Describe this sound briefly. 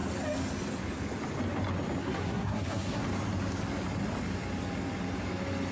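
Huina 1594 remote-control excavator's electric motors and gears whirring steadily, the pitch shifting from time to time as it works, with a few knocks and scrapes of the bucket in sand.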